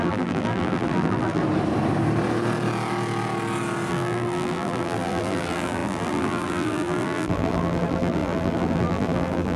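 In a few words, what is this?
race truck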